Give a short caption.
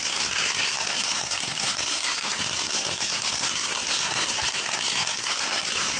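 Massed fire from many paintball markers across the field: a dense, unbroken crackle of shots with no let-up.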